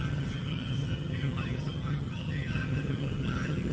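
Road traffic: a steady low engine rumble, with short faint high-pitched sounds scattered over it.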